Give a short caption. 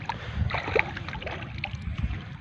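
Wind buffeting the microphone over water sloshing in shallow muddy water.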